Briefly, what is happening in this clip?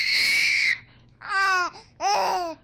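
Baby giggling in short bursts and squealing, loud and high-pitched.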